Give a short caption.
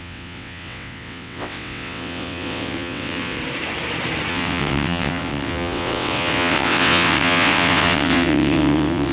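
A vehicle passes.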